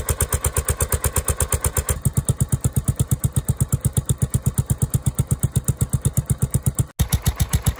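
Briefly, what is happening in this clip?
Triumph motorcycle exhaust idling, heard close at the muffler outlet as an even, rapid pulsing.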